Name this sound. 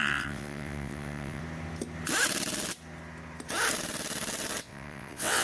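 impact wrench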